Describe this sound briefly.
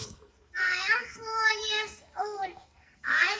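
A young boy singing into a microphone in short phrases with brief pauses between them, holding some notes.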